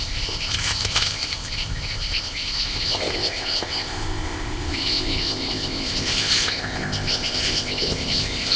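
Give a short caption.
A steady chorus of calling animals, frogs by their sound.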